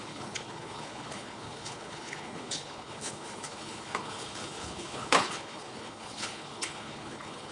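A person chewing a mouthful of braised intestine stuffed with scallion, with scattered soft clicks and mouth smacks; the loudest click comes a little before five and a half seconds in.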